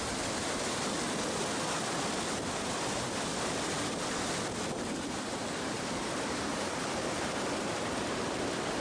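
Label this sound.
river rapids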